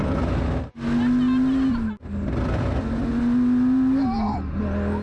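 Dodge Viper V10, tuned to about 1500 hp, under hard acceleration, heard from inside the cabin in several short cut-together bursts. Under a loud rush of noise, the engine note climbs slowly and then drops sharply twice, at gear changes of the manual gearbox.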